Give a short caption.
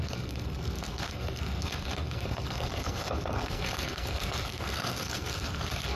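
Package wrapping crinkled and pulled open by hand: a steady run of irregular crackles and rustles.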